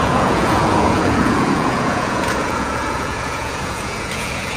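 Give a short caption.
BMW E90 318i four-cylinder petrol engine idling steadily.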